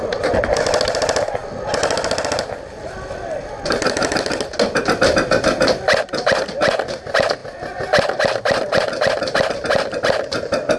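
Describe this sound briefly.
Airsoft guns firing rapid full-auto bursts, heard as fast runs of sharp clicks and cracks.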